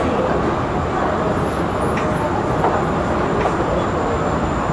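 Steady rumbling noise of a metro station passage, with a few footsteps at walking pace.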